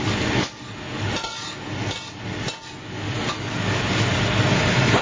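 A metal utensil scraping and clinking against a frying pan as cooked food is scraped out onto a plate. The rough noise swells and dips in a few long strokes.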